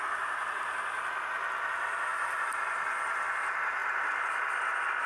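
Kato N-scale Union Pacific Big Boy model steam locomotive running on the layout with its factory-installed DCC sound decoder on, a steady hissing rush through its tiny onboard speaker that grows a little louder about four seconds in.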